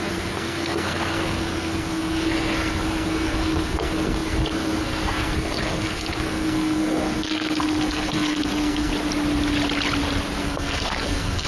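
Choppy lake water splashing and lapping against a paddled kayak, with irregular splashes from the paddle blade, most of them in the second half. There is a sharp knock about three and a half seconds in, and a faint steady hum underneath that slowly drops in pitch.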